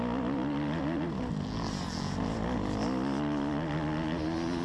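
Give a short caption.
A Kawasaki motocross bike's engine, heard onboard while it is ridden hard around a dirt track.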